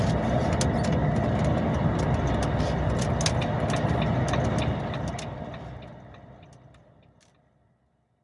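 Articulated truck driving at motorway speed: a steady low engine and road rumble with frequent small clicks and rattles. The sound fades out smoothly from about four and a half seconds in to near silence near the end.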